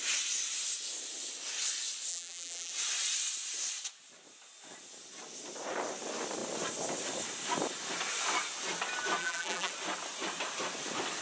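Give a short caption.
Steam locomotive C11 190, a JNR Class C11 tank engine, hissing steam as it pulls out with its train.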